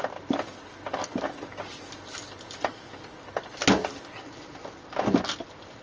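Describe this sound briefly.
A long screwdriver levering and scraping in the saw cut of a lightning arrester's rubber-and-resin housing, giving irregular clicks, scrapes and creaks as the tough casing is prised apart.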